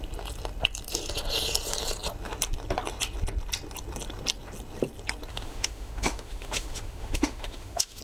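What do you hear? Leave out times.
Close-miked eating sounds: crunching and chewing of whole shell-on shrimp, broccoli and black noodles, made up of many short sharp crunches and clicks, with a fork scraping the metal tray now and then. A steady low hum runs underneath.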